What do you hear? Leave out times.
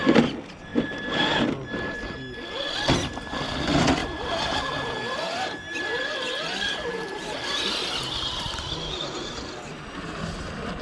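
Electric motor and gear drivetrain of a radio-controlled rock crawler whining as it is driven over granite.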